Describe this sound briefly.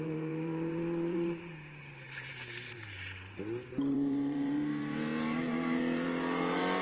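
BMW E30 318is rally car's four-cylinder engine driven hard, revving up and dropping back at each gear change as the car passes at speed.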